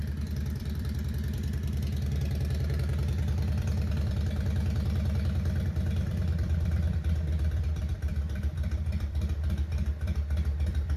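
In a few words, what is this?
motorcycle engine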